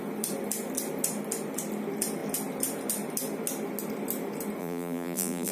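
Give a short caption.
Tap water running into a basin while a clay face pack is rinsed off, with regular small splashes as water is scooped onto the face.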